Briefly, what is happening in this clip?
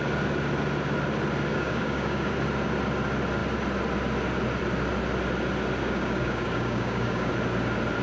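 Robin 2120 light aircraft's four-cylinder Lycoming engine and propeller droning steadily, heard from inside the cockpit in flight.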